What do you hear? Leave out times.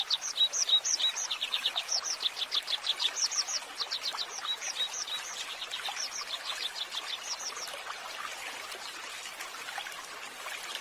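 Steady rush of a flowing stream with birds calling over it: a run of rapid trilled notes.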